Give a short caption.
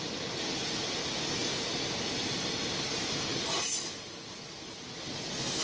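Freight train running close past.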